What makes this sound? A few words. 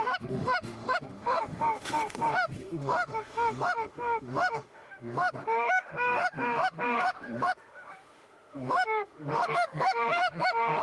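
goose call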